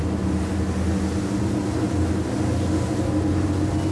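Twin Mercury V12 600 hp outboard engines running under acceleration, a steady low drone with the rush of wind and water over the hull.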